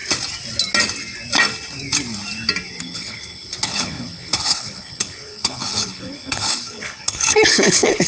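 Garden hoe chopping and scraping into weedy soil: irregular knocks and scrapes of the metal blade, about one or two a second. A louder stretch of other sound comes in near the end.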